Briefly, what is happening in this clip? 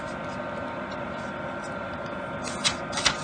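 Mini personal air cooler fan running steadily, with a sticky note rustling in its airflow.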